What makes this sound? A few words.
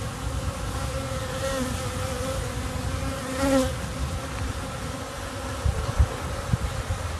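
honeybee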